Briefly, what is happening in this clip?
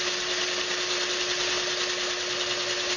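Cordless drill running steadily as its bit grinds into a glass kombucha bottle, with water from a hose nozzle pouring over the cut to cool it. A steady motor whine over the hiss and splash of the water.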